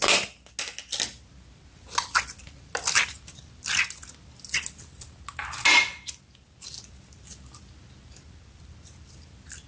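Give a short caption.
Rainbow jelly slime being squeezed and pulled apart by hand, giving sticky squelching and crackling in irregular bursts.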